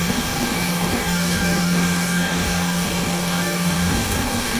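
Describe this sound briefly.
Voron 2.1 CoreXY 3D printer printing: its stepper motors hum in steady tones that change pitch with each move of the toolhead, over a steady whir.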